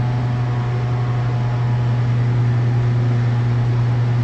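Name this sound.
street sweeper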